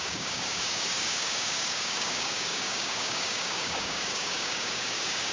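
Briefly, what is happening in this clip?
Strong storm wind blowing through leafy trees and buffeting the microphone: a loud, steady rush of noise.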